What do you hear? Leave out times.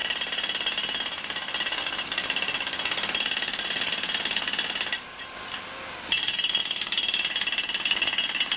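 Pneumatic breaker (jackhammer) hammering steadily into the roadway.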